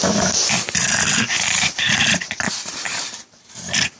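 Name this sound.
dog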